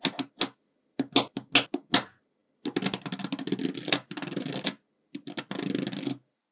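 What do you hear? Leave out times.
Small magnetic balls clicking sharply as they snap onto one another, in quick runs of clicks with silent pauses between.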